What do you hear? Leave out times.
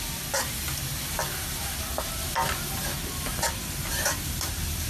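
Food cooking in a pan or pot.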